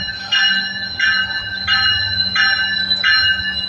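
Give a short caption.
A train's bell ringing in an even, rapid rhythm, growing louder as the train approaches.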